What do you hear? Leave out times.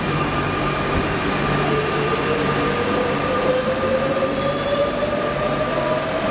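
RER Line C double-deck electric train pulling slowly into the platform.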